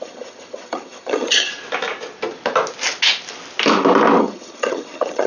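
A screwdriver and hands working under an air compressor's motor shroud to take out small screws: scattered clicks, scrapes and rattles of tool on metal and plastic, loudest about three and a half seconds in.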